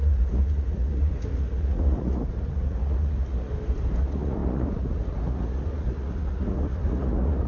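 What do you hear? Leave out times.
Wind buffeting the microphone in a steady low rumble while riding an electric skateboard, with road traffic passing.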